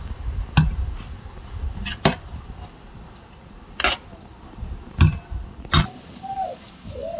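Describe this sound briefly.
Kitchenware clinking: a steel ladle and bowls knocking against a stainless-steel mixing bowl and a small glass dish.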